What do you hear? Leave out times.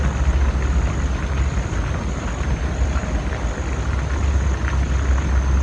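Steady low wind rumble on the microphone over open-air ambience, with a faint steady high-pitched tone.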